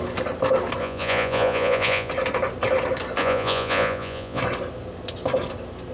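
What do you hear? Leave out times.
A number 15 Torx screw being driven back into the plastic sump cover of a Kenmore Ultra dishwasher.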